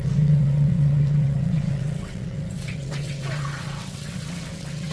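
A motor running with a steady low hum, loudest in the first two seconds and then easing off, with a few light knocks about three seconds in.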